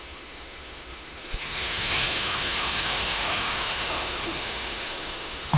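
Water poured into a kadhai of fried masala paste in hot oil. A faint sizzle gives way, about one and a half seconds in, to a sudden loud hiss as the water hits the hot oil, which slowly dies down while the pour goes on. A brief knock comes near the end.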